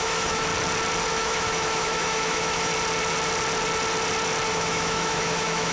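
Align T-Rex 500 electric RC helicopter heard from its onboard camera: a loud, steady motor whine held at one pitch over dense rushing noise from the rotors.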